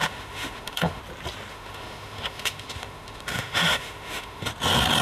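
Saw cutting kerfs across a wooden log: a few separate short strokes of the blade through the wood, with a sharp click about half a second in and two longer strokes near the end.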